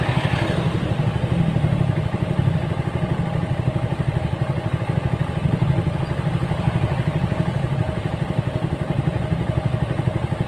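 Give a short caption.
Motorcycle engine running steadily while riding.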